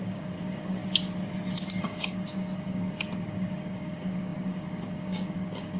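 Scattered sharp clicks of a computer mouse and its scroll wheel: a quick run of them between about a half and three seconds in, and a few more near the end. Under them runs a faint, steady low hum.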